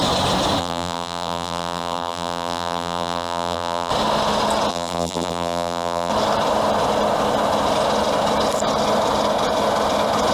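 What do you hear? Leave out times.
BR Class 33 diesel locomotive running slowly past, its engine sound steady throughout.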